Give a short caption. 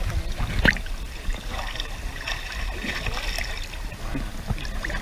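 Water lapping and small splashes right against a camera held at the water surface, with a steady low rumble.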